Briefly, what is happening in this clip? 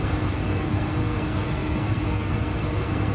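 Steady cabin noise inside a Boeing 747-400 on the ground before takeoff: the jet engines idling with a constant low hum and a thin high whine over the air-conditioning rush.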